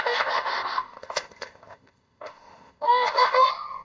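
A child laughing in two high-pitched bouts of quick repeated 'ha' pulses, one at the start and another about three seconds in.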